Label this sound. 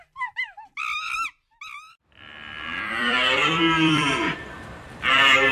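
monkey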